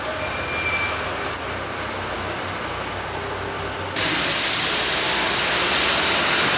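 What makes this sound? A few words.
traffic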